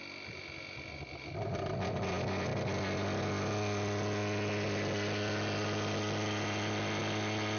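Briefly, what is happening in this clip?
Palmera PA120S petrol thermal fogger's pulse-jet engine starting.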